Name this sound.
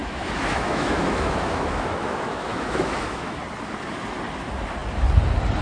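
ocean waves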